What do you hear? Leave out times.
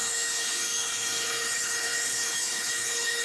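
Spindle moulder of a Casadei C41C combination machine running with a tenon cutter: a steady high-pitched whine.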